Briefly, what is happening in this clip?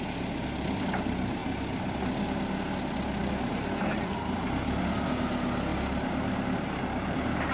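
Caterpillar telehandler's diesel engine running steadily.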